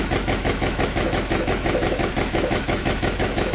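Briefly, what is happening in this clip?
One-third-scale model of the Anzani W3, an air-cooled three-cylinder fan engine, running steadily with a rapid, even firing beat.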